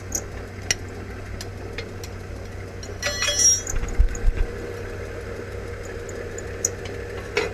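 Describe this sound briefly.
Scattered metallic clinks and ticks of steel tools and jack gear being handled on a concrete floor.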